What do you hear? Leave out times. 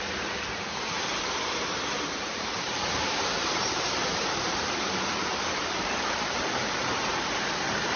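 O gauge model trains running around the layout: a steady rolling rumble of wheels on the track, with small swells.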